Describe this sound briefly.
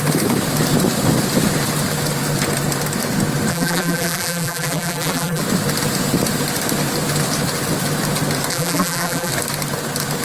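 Steady hiss of water spray pattering onto the sea surface from a pole-and-line tuna boat's sprinklers, with irregular splashes of fish at the surface, over the steady drone of the boat's engine.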